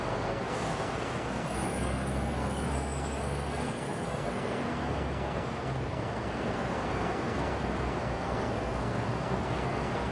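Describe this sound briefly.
Steady din of diesel bus engines running in a bus interchange, with low engine hum throughout.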